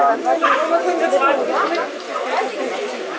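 Indistinct conversation: people talking near the microphone, with no clear words.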